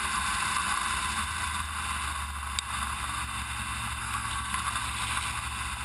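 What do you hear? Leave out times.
B-Mod dirt-track race car's V8 engine running steadily at low revs while the car rolls slowly.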